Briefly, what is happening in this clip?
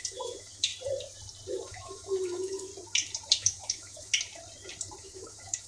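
Egg-and-flour batter frying in hot oil in a karai: a quiet sizzle with many scattered crackles and pops. Short, lower scraping and stirring sounds from the spatula working in the pan come and go.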